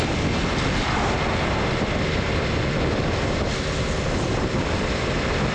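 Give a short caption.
Adventure motorcycle running at a steady cruising speed, its engine drone holding a low, even pitch under loud rushing wind and road noise.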